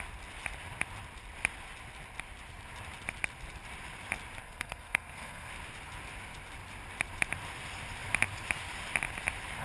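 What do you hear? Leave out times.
Four-wheel-drive vehicle driving on a sandy desert track.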